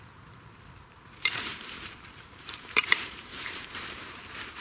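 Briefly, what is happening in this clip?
An axe knocking a tent stake into the ground at a tarp corner.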